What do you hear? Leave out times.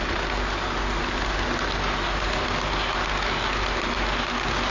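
HO-scale model train running along the track: a steady rolling rush of wheels on rail, dotted with small clicks as the wheels cross rail joints. It gets louder.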